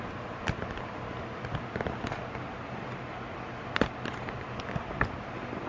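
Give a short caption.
Handling noise from a phone camera being held and moved about: a scatter of sharp clicks and light knocks at irregular intervals over a steady low hiss.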